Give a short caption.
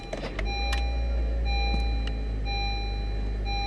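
Scattered light clicks and knocks inside a car.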